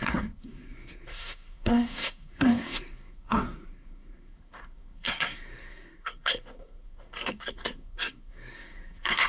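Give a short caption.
Scattered faint metallic clicks, taps and scrapes of steel drill swarf being pulled off a stopped drill-press bit and a steel plate being shifted on the drill table between holes. The sharpest clicks come in small clusters, with quiet between them.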